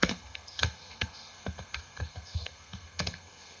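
Computer keyboard typing: a dozen or so separate key clicks at an uneven pace, a few a second.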